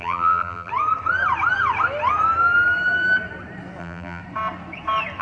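Police car siren giving a few quick rising whoops and then one long wail, followed near the end by three short horn blasts.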